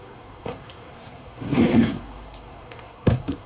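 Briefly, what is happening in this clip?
Plastic Lego pieces being handled on a wooden table and pressed onto a small Lego figure: a few sharp clicks and some short scraping handling noises.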